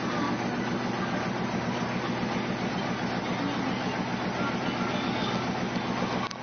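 Rice husking machine (paddy huller) running with a steady clattering drone and a low hum, as unhusked paddy is fed through it to crack off the husks. The level dips briefly near the end.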